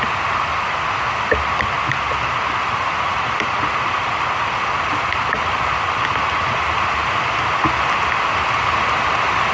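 Heavy rain falling on a creek's surface and the leaves around it: a steady hiss, with a few sharp louder taps scattered through it.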